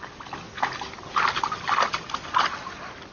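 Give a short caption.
Water splashing and sloshing close by in quick, irregular splashes.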